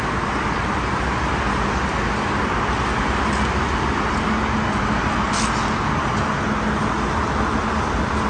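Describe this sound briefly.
Road traffic: a steady rush of passing cars.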